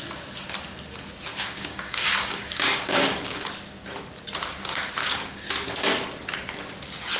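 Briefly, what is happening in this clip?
Irregular clicks, clinks and knocks, a dozen or so scattered through the stretch, some ringing briefly, over a faint steady hum.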